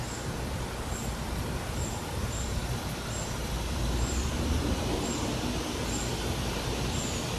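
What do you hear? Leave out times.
Outdoor ambience.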